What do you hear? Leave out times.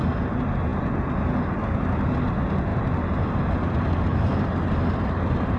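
Steady cabin noise of an Opel car driving at highway speed: a loud, even rumble of road, tyres and engine heard from inside the car.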